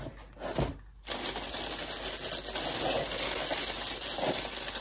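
A couple of short knocks as the cardboard box is handled, then silver tissue wrapping paper rustling and crinkling steadily as it is handled in the box.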